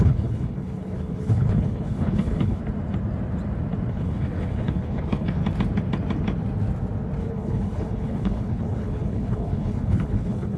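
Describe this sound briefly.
Boeing 737-700 touching down and rolling out, heard from a cabin window seat over the wing.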